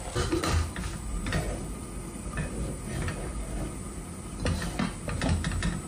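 Light knocks and clinks of cookware as the wooden spatula is taken out of a stainless steel cooking pot and a glass lid is set on it. The sharpest knock comes about half a second in, with a few scattered clicks and a short cluster of them around five seconds.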